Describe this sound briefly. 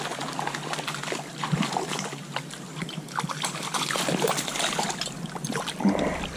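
Stream water splashing and sloshing irregularly as someone wades through it.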